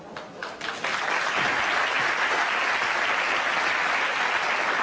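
Audience applauding: a few scattered claps in the first second swell into steady, dense applause.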